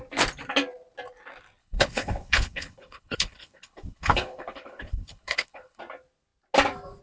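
Large metal basin being picked up and carried, its handles clinking and the basin clattering in a run of irregular knocks and rattles, with a small plastic mug knocking against it.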